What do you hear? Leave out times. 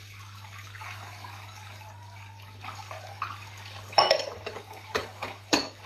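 Kitchen tap running steadily into the sink while bowls are rinsed and stacked, the bowls knocking together in sharp clinks.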